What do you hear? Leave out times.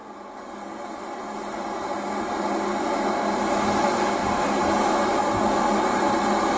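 LNER K1 steam locomotive No. 62005 hissing steam steadily.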